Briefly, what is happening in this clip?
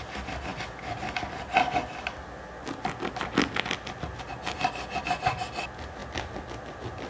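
A knife sawing through a crusty baguette on a wooden cutting board.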